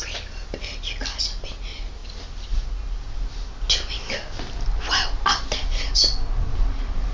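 A person whispering close to the microphone in short breathy bursts, busiest in the second half, over a steady low hum.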